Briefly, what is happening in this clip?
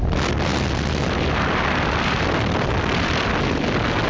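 Loud wind rushing and buffeting over the microphone at the open door of a small jump plane, with the engine droning low underneath.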